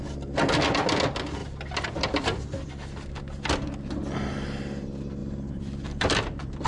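Sheet-metal side cowling of a Kubota BX compact tractor being bent and worked loose by hand: a run of clanks, scrapes and rattles, the busiest about half a second in, with single knocks later. A steady low hum runs underneath.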